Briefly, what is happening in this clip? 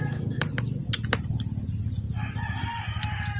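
Rooster crowing.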